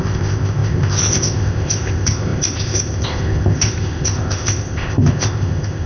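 Poker chips clicking together as a player handles his stack: a scatter of light clacks, about two a second, over a faint steady hum.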